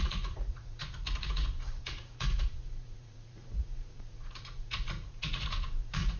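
Computer keyboard typing: several bursts of quick keystrokes with short pauses between them, over a faint steady low hum.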